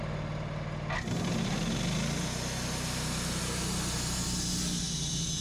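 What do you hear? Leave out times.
Wood-Mizer LT35 bandsaw mill running steadily, its engine driving the band blade through a log as the head travels along the cut.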